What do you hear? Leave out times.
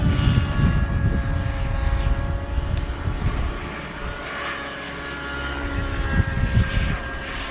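The model jet turbine of a King Cat RC jet whines as it flies overhead, its pitch rising and falling several times.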